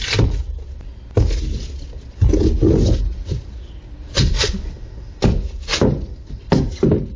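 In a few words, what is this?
hammer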